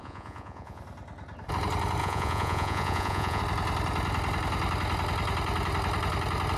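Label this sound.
tractor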